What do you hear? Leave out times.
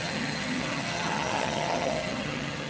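Honda CRX del Sol's electric TransTop roof mechanism running as the raised decklid lowers.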